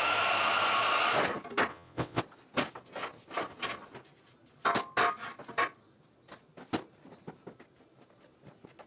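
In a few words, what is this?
power tool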